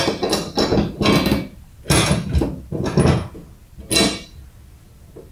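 Stainless steel luggage rack being shifted on its stands while its screws are started by hand: a sharp click, then a string of about eight short metallic rattles and scrapes over four seconds or so, then only faint ticks.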